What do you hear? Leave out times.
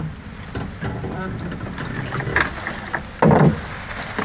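Knocks and thumps of gear against a small boat's hull as a paddle and gill net are handled.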